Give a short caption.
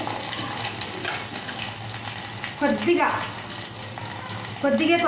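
Garlic cloves and seeds frying in hot oil in a small steel pot for a tempering, a steady sizzle.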